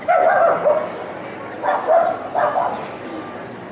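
A dog barking in three short bursts: one about a third of a second in, then two close together near the middle.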